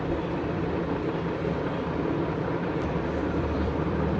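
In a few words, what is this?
background noise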